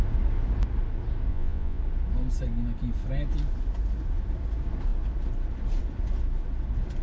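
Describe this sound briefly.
Troller 4x4 driving through town streets, its engine and road noise heard from inside the cabin as a steady low drone.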